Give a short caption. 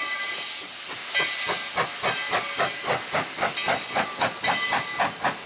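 Narrow-gauge steam locomotive hissing steam, with a whistle-like ringing tone that keeps starting and stopping.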